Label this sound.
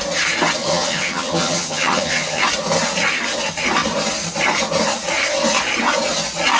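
spatula stirring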